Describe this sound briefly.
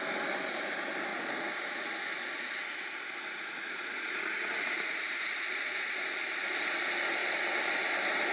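A radio-controlled model airplane's motor at high power during takeoff. The pitch rises as it speeds up.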